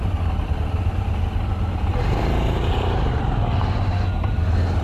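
Royal Enfield single-cylinder motorcycle engine running with a steady low thump, getting louder about two seconds in.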